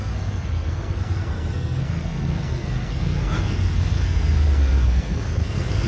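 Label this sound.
traffic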